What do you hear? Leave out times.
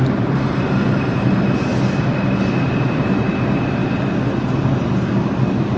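New York City subway train at the station platform, running with a steady low drone and a faint high whine now and then.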